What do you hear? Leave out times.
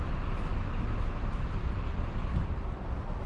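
City street traffic: motor vehicle engines running close by, giving a steady, dense noise.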